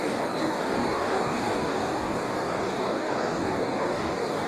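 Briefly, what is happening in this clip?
Muddy river in full flood, its fast floodwater rushing with a steady, loud, unbroken noise.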